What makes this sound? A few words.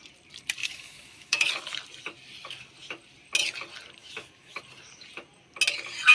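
stirring pan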